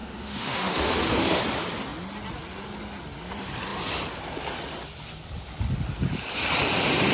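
Sea waves washing onto a beach, the surf swelling about half a second in and again near the end.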